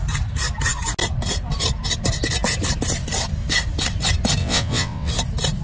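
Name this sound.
trowel digging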